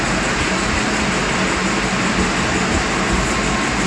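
Steady, even hiss and hum of room background noise with no distinct events.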